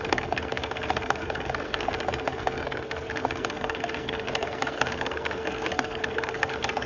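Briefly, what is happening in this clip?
Belt-driven meat grinder running steadily: a constant hum with a steady whine, with fine crackling and clicking as jelly pieces are forced through the auger and cutting plate.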